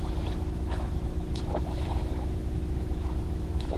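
Kayak paddle working in calm water: a few short, faint splashes and drips over a steady low hum and rumble.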